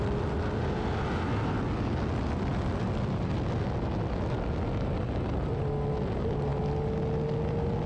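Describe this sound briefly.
Cosworth V8 engine of a historic AGS Formula 1 car running at speed, heard from on board. Its pitch climbs and falls as it is driven through the lap.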